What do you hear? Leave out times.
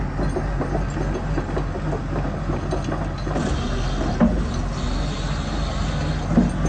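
JCB JS 205 tracked excavator's diesel engine running steadily as the machine works its boom and bucket.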